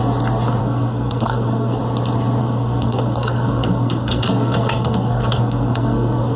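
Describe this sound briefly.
Computer mouse and keyboard clicks: a dozen or so light, irregular clicks, with a steady low hum underneath.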